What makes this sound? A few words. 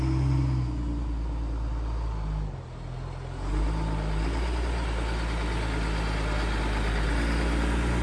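wrecker truck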